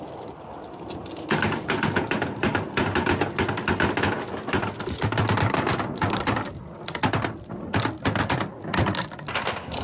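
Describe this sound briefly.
Many small billiard balls rolling and clacking against one another and a plastic tub.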